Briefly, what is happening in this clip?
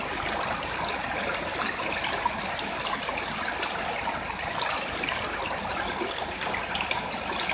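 Rocky hill river running over and between boulders: a steady, even sound of flowing water.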